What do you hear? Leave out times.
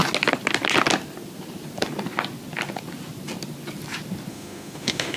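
Plastic wrapper of a dog chew bone crinkling and crackling as a dog paws and mouths at it to get the bone out.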